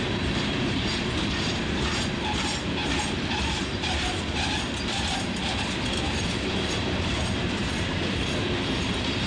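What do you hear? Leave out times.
Freight train of loaded ore hopper cars rolling past with a steady rumble.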